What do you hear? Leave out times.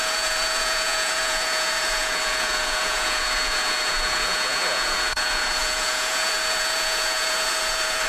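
Vax SpotWash Duo spot cleaner switched on.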